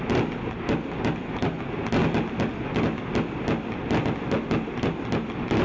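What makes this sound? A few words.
fireworks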